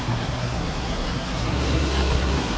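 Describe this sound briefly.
City road traffic.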